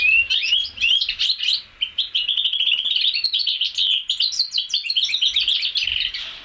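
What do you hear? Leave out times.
A caged canary singing long, fast runs of twittering and trilling notes, with a couple of brief pauses.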